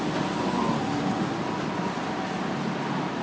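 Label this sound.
ambulance siren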